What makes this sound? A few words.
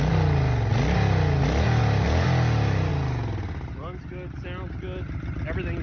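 motorcycle engine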